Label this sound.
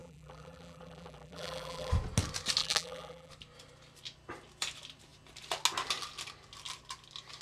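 handling noise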